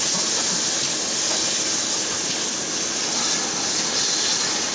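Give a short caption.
Steam locomotive letting off steam.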